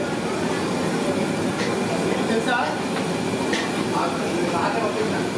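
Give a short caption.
Gulab jamun dumplings deep-frying in a large karahi of hot oil: a steady, dense sizzle, with a few light clicks.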